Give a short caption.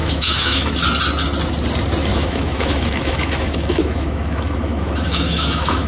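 Dry homemade vermicelli rustling as bunches are laid into a stainless-steel colander.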